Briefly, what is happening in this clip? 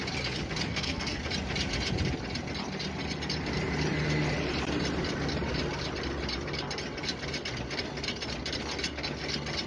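Tata truck's diesel engine idling with a fast, even clatter.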